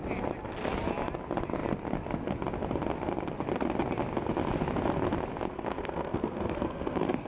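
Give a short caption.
A dense fireworks barrage: rapid, overlapping bangs and crackles without a pause.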